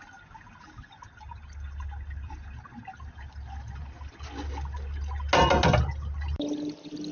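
Blue copper nitrate solution trickling and dripping through a filter cloth into a plastic bucket, with a low steady rumble under it. About five and a half seconds in comes a brief, loud clatter, from the glass beaker of leftover metal connectors being handled.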